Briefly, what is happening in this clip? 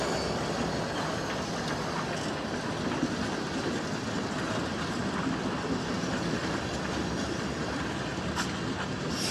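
A string of railroad tank cars rolling past, steel wheels clicking over rail joints.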